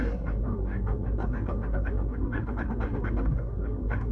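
A coin scratching the coating off an instant lottery scratch-off ticket in quick repeated strokes, several a second.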